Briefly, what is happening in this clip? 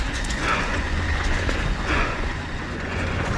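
Wind rushing over the microphone, with edges scraping and chattering on firm snow during a fast run down a ski trail.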